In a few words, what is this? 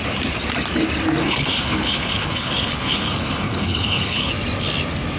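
ambience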